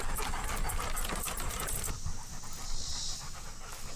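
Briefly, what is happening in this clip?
Labrador–Weimaraner cross dogs panting.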